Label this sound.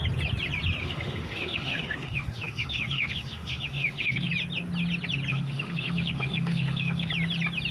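chicken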